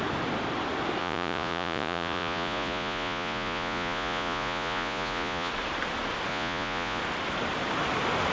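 Ocean surf washing in over the sand at the water's edge, a steady rushing wash that swells slightly near the end.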